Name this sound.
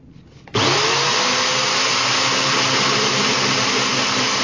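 band saw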